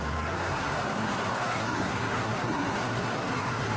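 Water jetting from a hose nozzle: a loud, steady hissing rush that comes on suddenly, with a faint low hum beneath.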